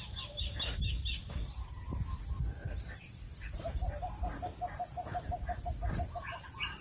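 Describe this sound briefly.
Steady high-pitched buzzing of insects.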